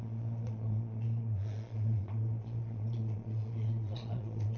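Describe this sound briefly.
Steady low hum inside a moving Téléo cable car cabin, pulsing slightly in level, with a few faint clicks.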